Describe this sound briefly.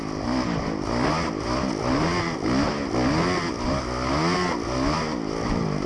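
Honda motocross bike's engine being ridden hard on a dirt track. It revs up and down over and over, the pitch climbing under throttle and dropping on gear shifts and when backing off for turns.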